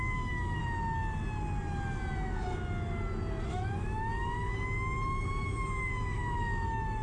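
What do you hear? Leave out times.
A fire truck's siren winding up and coasting down again and again in uneven rises and falls, heard from inside the cab over the truck's engine.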